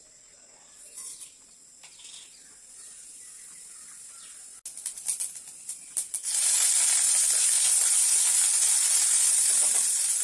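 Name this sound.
frying spices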